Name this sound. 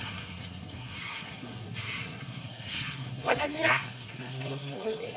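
shovel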